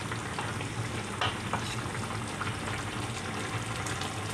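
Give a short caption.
Chicken, pumpkin and tofu simmering in a coconut-milk sauce in a frying pan, a steady sizzle, with a few short sharp knocks along the way.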